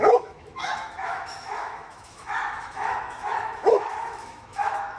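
Dogs barking: a loud bark just after the start and another just before four seconds, with fainter barks between.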